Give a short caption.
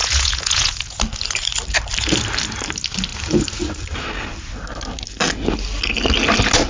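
Close-miked sounds of a person eating black-bean-sauce noodles (ganjjajang): wet chewing and smacking clicks.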